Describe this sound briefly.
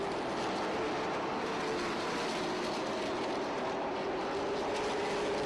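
A pack of pavement late model race cars' V8 engines running at speed around the short oval, a steady dense drone with no break.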